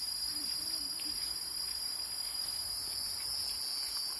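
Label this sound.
insects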